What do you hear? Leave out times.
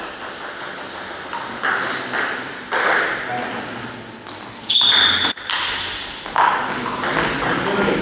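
Table tennis rallies: a celluloid ball clicking in quick runs of hits off bats and table, with short high squeaks mixed in and pauses between points.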